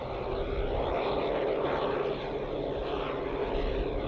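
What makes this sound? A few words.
model aircraft engine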